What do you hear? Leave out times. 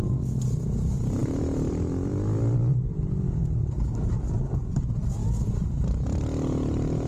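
Honda CRF110F pit bike's small single-cylinder four-stroke engine ridden hard on a dirt trail, its pitch climbing under throttle and dropping back again and again. Occasional sharp knocks and clatter come from the bike over the rough ground.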